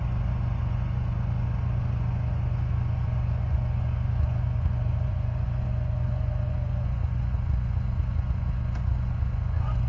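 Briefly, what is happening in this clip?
John Deere garden tractor engine running steadily while the tractor pushes snow with its front blade.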